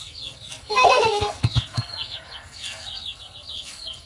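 Chicks peeping: a quick run of high, falling peeps, about five a second. About a second in comes a louder, lower call, with a few soft thumps just after.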